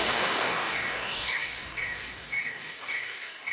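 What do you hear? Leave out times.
Nature ambience: many short, rapidly repeated chirps and calls.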